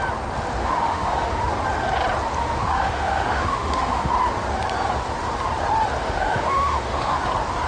During their autumn migration northern Europe's cranes gather in hundreds of thousands at Linum to feed up before continuing their journey southwards. They are an amazing sight. Punctually, at dusk, flocks of up to 50 birds pass overhead in ever evolving formations trumpeting as they go. The Berlin/Hamburg motorway is a kilometer away and Tegel airport nearby. The weather on this evening was rainy and yellowing poplar leaves were hissing in the wind. These are the sound sources for this track, which is 3 consecutive recording edited together.